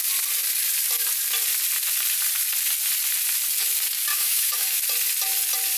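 Chicken breast and sliced vegetables sizzling steadily on a hot barbecue plate. A spatula turns and scrapes through the vegetables, adding many light clicks and short scraping tones, more of them in the second half.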